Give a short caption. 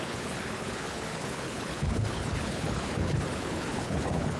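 Thunderstorm: steady heavy rain hissing, with several low rolls of thunder rising and fading.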